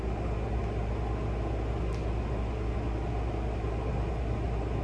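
Steady low hum and hiss of room background noise, like a fan or air conditioning, with one faint click about one and a half seconds in.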